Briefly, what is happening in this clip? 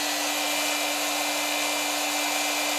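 Blower fan of a DIY fluid-bed coffee roaster running steadily, blowing hot air up through coffee beans in the glass roasting chamber: an even rush of air over a constant motor hum.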